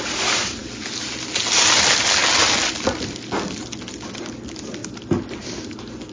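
Packaging crinkling and rustling as items are handled out of a cardboard box, loudest for about a second and a half near the middle, then quieter scattered taps and rustles.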